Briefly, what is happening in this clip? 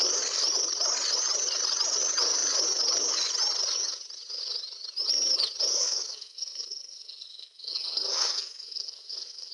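Many small birds chirping.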